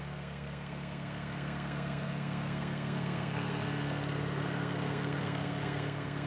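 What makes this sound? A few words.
portable generator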